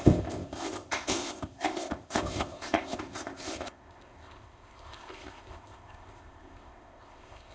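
Korean radish being shredded on wooden mandoline slicers into a steel bowl: quick rasping strokes, about three a second. They cut off suddenly about three and a half seconds in, leaving only a quieter steady low hum.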